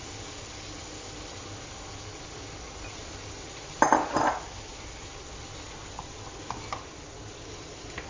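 Vegetables and chicken sizzling in a wok with a steady hiss. About halfway through there is a brief loud clatter of kitchenware against the pan. It is followed by a few light taps as a wooden spatula stirs the food.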